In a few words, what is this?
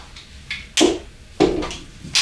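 object handling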